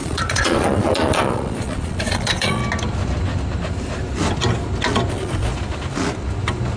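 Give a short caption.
Metal wrench clicking, clinking and scraping in irregular bursts as it turns a brass pipe fitting at the base of an air-conditioner compressor.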